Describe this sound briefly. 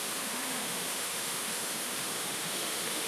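Heavy rain pouring down on pavement and cars, a steady dense hiss.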